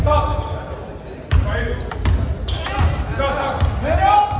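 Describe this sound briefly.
A basketball being dribbled on a hardwood gym floor, with repeated sharp bounces ringing in the large hall. Voices of players and spectators carry through the gym.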